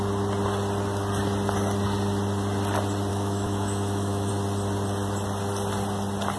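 A steady low electrical-sounding hum with a few even overtones, like mains hum, with a few faint scattered ticks.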